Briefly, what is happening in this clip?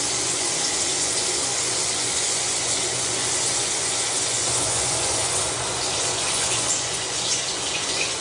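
Water running steadily from a bathroom sink tap.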